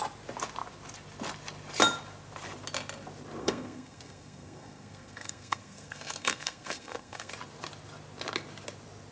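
Light handling sounds of a relay baton and the small paper clue slip taken from it: scattered clicks and knocks, the sharpest a little over one and a half seconds in, then soft paper rustling as the slip is unfolded. A faint steady hum runs underneath.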